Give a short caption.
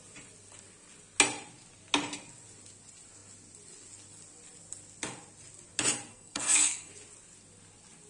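Metal spatula clinking and scraping against a flat iron griddle (tawa) as a mixture of mashed vegetables and spices is stirred and chopped.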